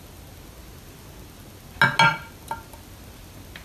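Mamey sapote pit set down on a plate: two sharp knocks close together about halfway through, with a short ring, then a couple of faint taps.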